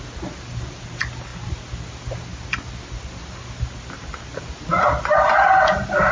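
A rooster crowing once, about two seconds long, near the end.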